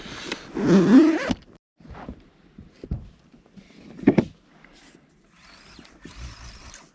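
Zipper of a soft insulated fish bag being drawn along for about two seconds. Then scattered light knocks and rustles of gear on a plastic kayak, with one sharper knock midway.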